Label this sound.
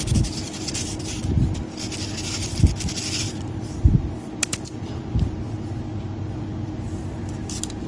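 sandpaper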